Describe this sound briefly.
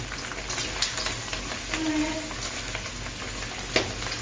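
Kerupuk crackers deep-frying in hot oil in a wok: a steady sizzle with frequent sharp crackles and pops as they puff up, stirred with a metal slotted spatula.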